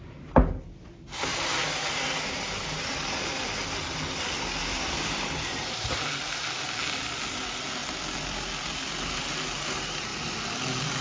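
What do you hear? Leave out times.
Saker 20V cordless mini chainsaw running and cutting through wooden boards, a steady electric motor and chain sound.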